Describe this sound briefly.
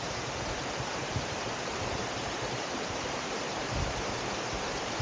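Shallow creek water rushing over rocks: a steady, even wash, with a few brief low thumps.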